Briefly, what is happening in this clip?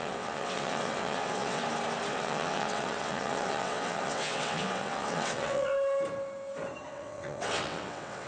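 Hydraulic concrete block-making machine running, a steady mechanical clatter and hum.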